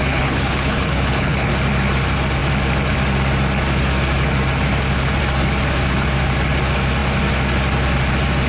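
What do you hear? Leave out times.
Steady drone of a Tecnam P2002 Sierra's Rotax 912 flat-four engine and propeller, heard inside the cockpit, held at constant power with no change in pitch.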